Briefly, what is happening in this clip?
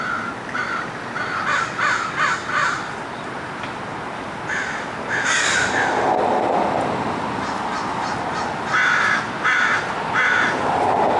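American crows cawing from treetops, in repeated bouts of short caws separated by pauses.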